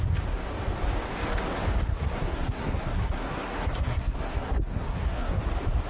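Steady rushing noise with a low rumble, picked up on an open lecture microphone, with a faint tick about four and a half seconds in.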